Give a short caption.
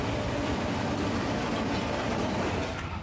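Rotary veneer peeling lathe and other mill machinery running steadily with a low hum.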